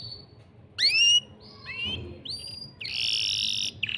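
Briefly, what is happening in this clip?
Excited male canary singing: scattered, falling whistled notes that grow louder.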